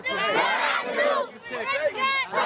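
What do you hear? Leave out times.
A youth football team of young children shouting a team chant together, in loud shouted phrases with brief breaks between them.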